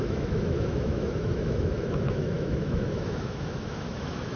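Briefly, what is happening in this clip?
Ocean surf breaking and washing up the beach in a continuous rush, with wind buffeting the microphone.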